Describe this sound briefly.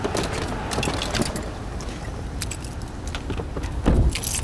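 Jangling and clinking of small handled metal items over a low background hum.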